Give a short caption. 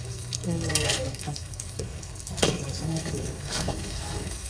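Tostones (flattened plantain slices dipped in salt water) sizzling as they fry in a little oil in a stainless steel pan.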